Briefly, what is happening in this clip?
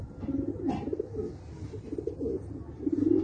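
Domestic Kandahari pigeons cooing.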